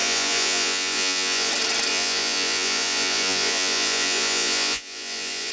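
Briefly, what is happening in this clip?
South Bend 8K metal lathe running while a parting tool cuts into the spinning workpiece: a steady machine hum with a high hiss.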